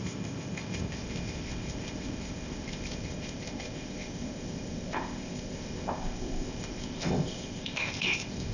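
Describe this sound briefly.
Kitchen counter handling sounds over a steady low hum.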